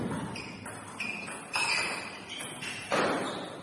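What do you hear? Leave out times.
Table tennis rally: sharp knocks of the celluloid ball off the rubber bats and the table, echoing in a large hall.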